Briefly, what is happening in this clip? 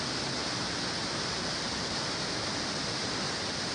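Steady rush of river water over rapids, an even roar that grows slowly louder.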